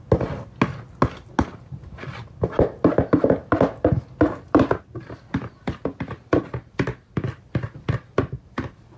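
A spoon knocking and scraping against a dish as a rice-and-broth mixture is spooned out: a quick run of short taps with a little ringing, most crowded about two and a half to four and a half seconds in.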